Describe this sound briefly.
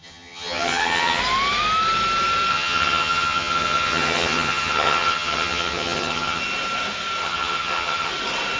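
Easine by ILIFE M50 cordless handheld vacuum cleaner switched on.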